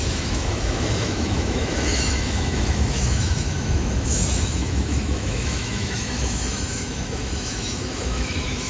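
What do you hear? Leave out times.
CN double-stack intermodal freight train rolling past: a steady rumble of wheels on rail with some clatter over the rail joints, and a high wheel squeal that comes and goes.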